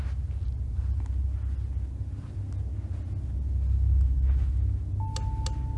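Horror soundtrack: a low, steady drone, joined about two-thirds of the way through by ringing bell-like notes and a few sharp ticks, with a second, higher note coming in just before the end.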